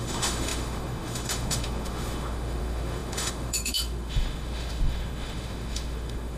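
Cutlery and dishes clinking at a dinner table: scattered light clinks of a utensil on a plate and glassware, with a quick cluster of clinks about three and a half seconds in and a couple of soft low knocks after it.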